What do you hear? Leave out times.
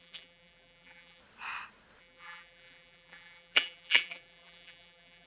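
Hard plastic stacking-toy pieces knocking and clacking together, handled by a baby.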